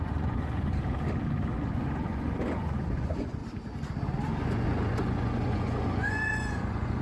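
A steady engine hum with a low rumble, the hum settling onto one low note about halfway through. A short high tone sounds about six and a half seconds in.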